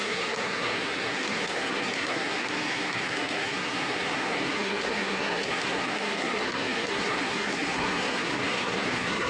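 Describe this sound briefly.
Boeing 787-8's Rolls-Royce Trent 1000 turbofan engines heard from inside the cabin, spooling up.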